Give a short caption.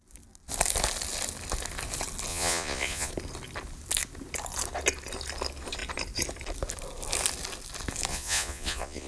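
Loud, close crunching and chewing as a person bites into and eats crispy fried food dipped in cheese sauce.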